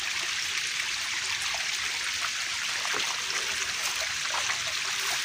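Steady, fairly faint rush of flowing stream water, with a few faint ticks.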